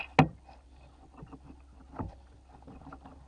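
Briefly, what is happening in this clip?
Small metal parts clinking and tapping as they are handled and fitted together on a workbench.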